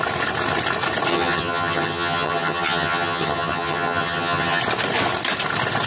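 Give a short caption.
Steady bubbling hiss of a pot simmering on an open wood fire, with a few sharp clicks.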